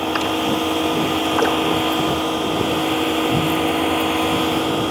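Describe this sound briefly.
DEWALT DCPW550 cordless 550-PSI power cleaner running on its high setting: a steady electric pump whine over the hiss of the water jet.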